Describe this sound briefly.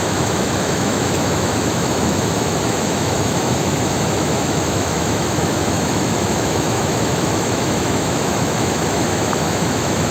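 Large waterfall: a steady, unbroken rush of falling water and spray.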